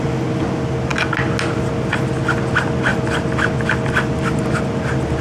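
A few sharp clicks, then a run of light, evenly spaced ticks, about three or four a second, as a glass atomizer tank is twisted onto the threaded connector of a SMOK G-Priv 220W box mod.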